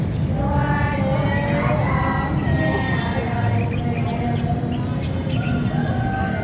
Trương Định, Châu Phú B, Châu Đốc, An Giang, Vietnam - Châu Đốc, Vietnam 01/2020
Châu Đốc soundscapes - chanting, swift farm, street sound, neighbors talking, laughing ** I was told that the old lady next door died, and these chants are part of ritual (catholic) after 100 days of mourning .... this is my personal favorite sound recording up to date, I was waiting for a moment on my recent trip to Vietnam, though it will be more nature like, but this one exceeded my expectations, please enjoy ...